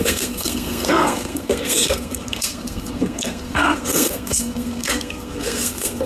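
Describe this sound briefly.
Close-miked eating of braised duck legs: meat torn off the bone by hand and bones sucked and chewed, with many short sharp clicks.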